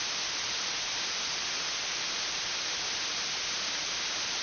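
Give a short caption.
A 9169 Hz sine-wave test tone: one pure, high-pitched tone held at constant pitch and level.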